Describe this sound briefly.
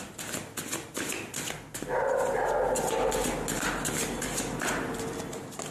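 A deck of tarot cards shuffled by hand.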